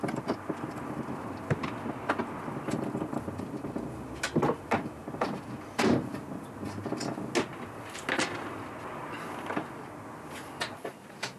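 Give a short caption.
Wooden sliding cabinet door and its wooden top guides being handled: faint scraping and rubbing, with scattered light knocks and clicks.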